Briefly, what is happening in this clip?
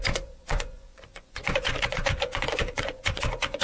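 Typing on a computer keyboard: quick runs of keystrokes in bursts with short pauses, over a faint steady hum.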